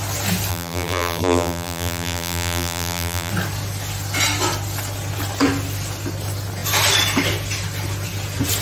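Silicone spatula stirring and scraping thick mutton mince and potatoes in a nonstick saucepan, with a light sizzle as the masala fries in its oil. There are a few sharp knocks against the pan, the sharpest about five and a half seconds in.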